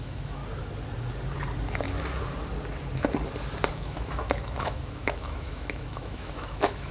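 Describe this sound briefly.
A person chewing a mouthful of chicken pizza, heard close up.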